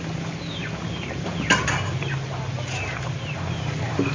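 Chickens clucking in short, downward-sliding calls over a steady low hum, with one sharp knock about one and a half seconds in.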